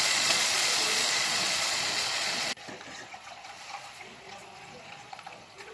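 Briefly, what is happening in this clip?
Yogurt-and-gram-flour batter poured through a plastic strainer into a pan of hot ghee tempering.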